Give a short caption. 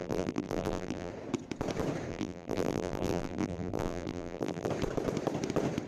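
Zeus Fireworks 'Legend' firework barrage firing.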